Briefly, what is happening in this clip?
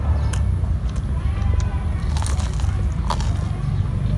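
Close-miked eating: chewing, biting and lip-smacking as people eat soft Cambodian cakes, heard as many scattered short clicks and smacks.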